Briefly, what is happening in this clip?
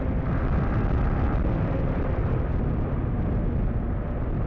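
Motorcycle engine running under way.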